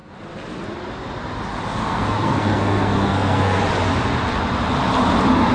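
Road traffic noise with a motor vehicle's low hum, swelling in over the first two seconds and then holding steady.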